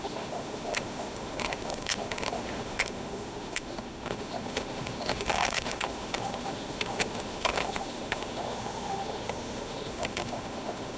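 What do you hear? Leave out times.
Rusty iron U-bolts, nuts and brackets clinking and knocking as they are handled and set down on a wooden workbench, over a faint steady hum.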